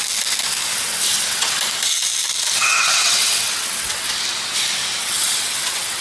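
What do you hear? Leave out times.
Skewered meat sizzling on a wire grill grate over a wood fire as sauce is brushed on, with sharp crackles and pops from the burning wood.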